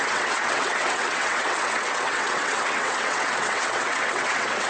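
Audience applauding, a loud, steady clapping.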